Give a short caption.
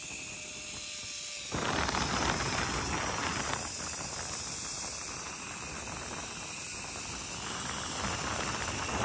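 Wind rushing over the microphone on a fast zipline ride, mixed with the run of the trolley's pulleys along the steel cable.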